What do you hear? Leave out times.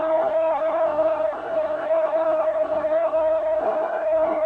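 Argentine football commentator's drawn-out goal cry, a single shouted "gooool" held on one steady pitch, marking a goal just scored.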